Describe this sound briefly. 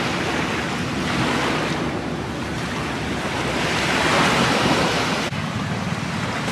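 Small waves washing onto a sandy beach.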